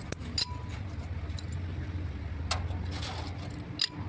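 Steel differential gears clinking and scraping as spider gears and their cross are fitted by hand into the differential case on a truck's crown wheel: a few sharp metallic clinks, near the start, about two and a half seconds in and near the end, over a steady low hum.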